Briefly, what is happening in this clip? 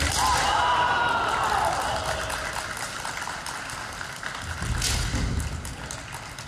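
Kendo bout: fencers' kiai shouts, stamping footwork thudding on the wooden gym floor, and a few sharp cracks of bamboo shinai strikes, echoing in a large hall.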